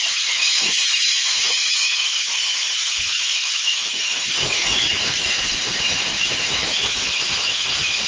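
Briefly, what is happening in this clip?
Pigeon pressure cooker whistling: steam hisses loudly and steadily out from under the weight valve.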